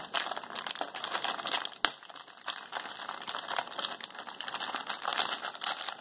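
Clear plastic bag crinkling and rustling irregularly as hands handle it to pull the CellSpot router out, with a single sharp click about one and a half seconds in.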